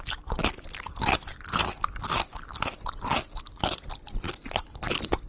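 A cat chewing and biting on a white knit sneaker: an irregular run of crunching bites, about three a second.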